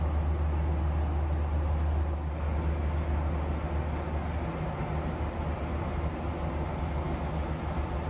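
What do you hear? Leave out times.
Steady cabin noise of a Boeing 737-800 in cruise: a deep, even rumble of the engines and the airflow over the fuselage, shifting slightly in tone a few times.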